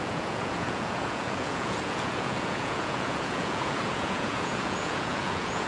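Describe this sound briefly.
Mountain stream water rushing over rocks and a small cascade, a steady wash of noise.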